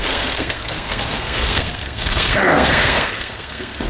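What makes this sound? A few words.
plastic bag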